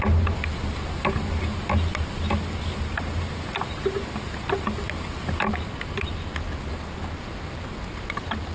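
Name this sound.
thunder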